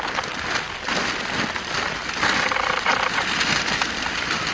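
Wood chip being handled out of a plastic sack and spread on the ground, a steady rustling, crackling patter with scattered small clicks.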